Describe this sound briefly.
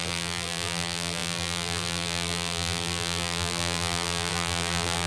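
Steady rush of flowing river water, an even hiss with no rhythm, with a couple of faint ticks.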